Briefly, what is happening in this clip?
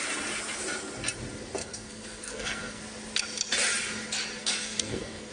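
Long sheet-metal cover strips scraping and clattering as they are lifted off a CNC router table and laid on the floor, with several sharp knocks. A steady low hum runs behind.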